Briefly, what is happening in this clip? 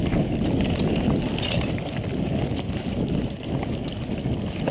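Mountain bike ridden fast over rough trail: a steady low rumble of wind and tyres, with the rattle and knocks of the bike over bumps.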